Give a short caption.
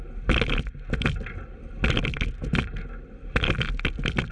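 Rowing shell under way, the oars clunking in their oarlocks and the blades splashing at each stroke over water rushing along the hull.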